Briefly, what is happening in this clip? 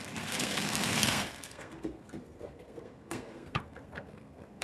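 Plastic wrap rustling and scraping as a Fractal Design Pop Mini Silent PC case is slid out of its cardboard box.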